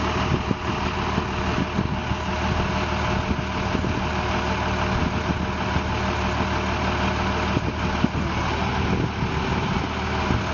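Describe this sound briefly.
Cummins 5.9-litre inline-six diesel engine of a 1993 Freightliner FL70 truck idling steadily.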